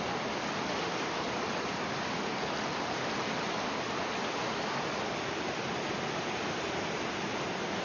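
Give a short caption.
Whitewater rapids and a small waterfall rushing steadily: an even, unbroken noise of churning river water.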